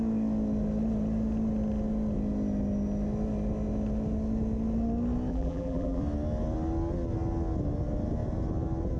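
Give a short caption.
Kawasaki Ninja 250R's parallel-twin engine heard from on board, its pitch rising and falling repeatedly as the rider accelerates, shifts up through the gears and eases off for corners.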